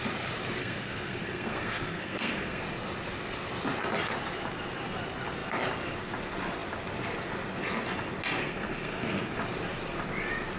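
Onion-tomato masala sizzling steadily in oil and a little water in a nonstick wok while it is stirred with a metal spoon. The spoon clicks sharply against the pan about five times.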